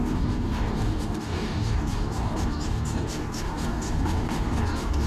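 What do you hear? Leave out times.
Chef's knife chopping fresh basil on a wooden cutting board: a few scattered taps.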